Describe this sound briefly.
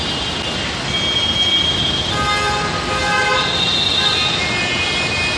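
Busy city street traffic with buses and cars moving past and many short vehicle horn toots throughout.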